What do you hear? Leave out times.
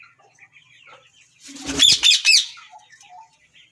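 Indian ringneck parakeets screeching in fast runs of sharp, high repeated calls.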